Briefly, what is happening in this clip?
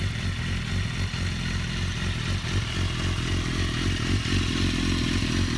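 BMW S1000RR inline-four motorcycle engine idling steadily through an Akrapovic full titanium exhaust, with a fast, even low pulsing.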